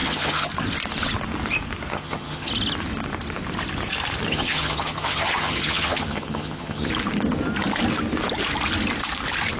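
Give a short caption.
Shallow muddy water sloshing and splashing as hands and bare feet churn through the mud, in many short, irregular splashes.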